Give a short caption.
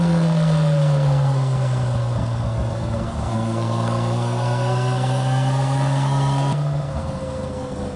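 Yamaha FZ6 S2's 600 cc inline-four engine under way, heard from the rider's seat with wind rushing past. It pulls up in pitch through the gears.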